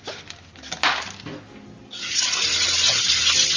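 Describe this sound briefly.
Kitchen tap running into a pot of rice in a stainless steel sink, with water splashing as a hand rinses the grains.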